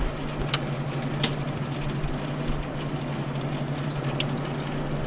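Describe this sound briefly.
Miller Aerowave TIG welding power source running: a steady fan whir over a low electrical hum, with a few sharp clicks as its controls are set.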